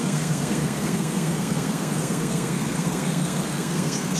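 Steady low background noise outdoors, with a few faint, high bird chirps near the end.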